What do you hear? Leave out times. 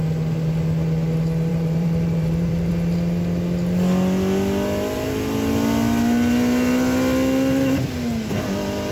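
Race car's engine heard from inside the car while driving, running at a steady cruise with its pitch creeping up slowly.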